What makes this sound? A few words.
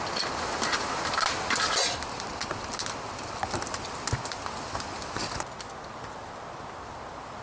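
dog food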